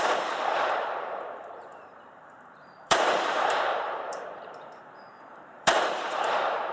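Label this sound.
pistol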